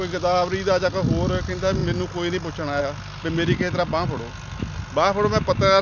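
A man talking, over a steady low engine drone.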